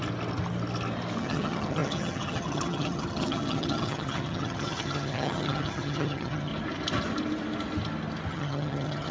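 Steady splashing and trickling of water circulating in a reef aquarium, under a low murmur of voices in the background.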